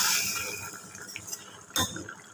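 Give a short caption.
A spoon knocking and scraping against a metal pan while stirring a simmering curry.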